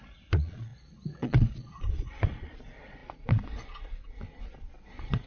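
Footsteps of trekking shoes climbing steep trail steps, about one heavy step a second.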